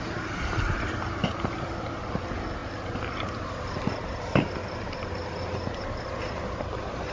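A car passing at a distance, heard as a steady low rumble, with crickets giving a faint steady high tone over it and a soft knock about four seconds in.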